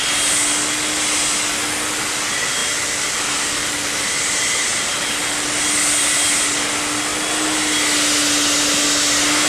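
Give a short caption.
Black & Decker Collector corded hand vacuum with a 3-amp motor running steadily, its pitch rising and dipping slightly now and then as it is moved about over the floor.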